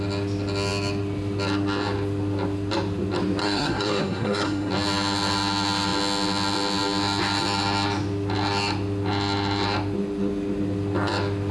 Lörick, Düsseldorf, Deutschland - Düsseldorf, Wevelinghoferstr, kybernetic op art objects
The sound of kybernetic op art objects of the private collection of Lutz Dresen. Here no.05 a metal needle on a string attached to a wooden board with an electro magnetic motor inside.
soundmap nrw - topographic field recordings, social ambiences and art places